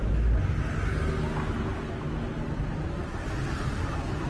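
Street traffic: motor vehicles running past in a steady low rumble.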